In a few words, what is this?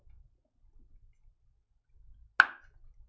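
card pack wrapper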